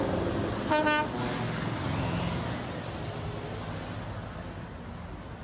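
A Scania semi-truck pulling a container trailer drives past, its diesel engine running and slowly fading. A short horn toot sounds about a second in.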